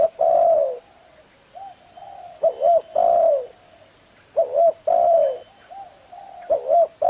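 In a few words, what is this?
dove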